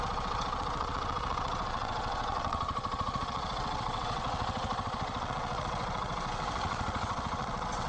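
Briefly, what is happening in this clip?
Tobata walking micro tractor's single-cylinder diesel engine running steadily under load as it works wet soil.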